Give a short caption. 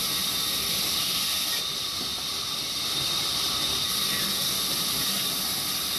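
Large vertical band saw ripping mahogany planks: a steady high whine over a loud hiss.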